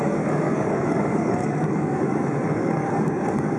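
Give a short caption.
Cabin noise inside a Boeing 777-200 as its jet engines spool up for takeoff.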